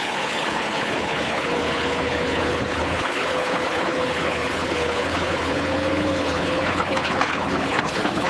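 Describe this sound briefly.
JCB tracked excavator's diesel engine running steadily under digging load, with a wavering hydraulic whine, while the bucket scrapes through loose rock with scattered clanks and clatters.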